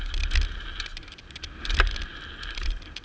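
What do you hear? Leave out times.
Mountain bike riding fast down a dirt jump line, heard from a camera mounted on its handlebars: tyres on packed dirt, the bike rattling, and a high buzz that comes and goes in stretches. Wind on the microphone gives repeated low rumbling surges, with scattered sharp knocks from the bumps.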